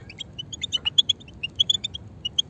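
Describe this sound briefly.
A flock of European goldfinches twittering together, a dense run of quick high chirps that hardly lets up. Scattered sharp clicks come through as the birds peck and crack seed on the ground.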